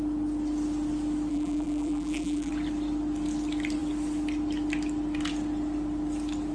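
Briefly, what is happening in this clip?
A steady single-pitched hum, with faint trickles and drips as cold water is poured from a glass bowl over dry fine couscous in a wooden bowl.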